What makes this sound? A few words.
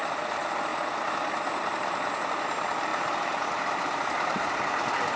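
parade vehicles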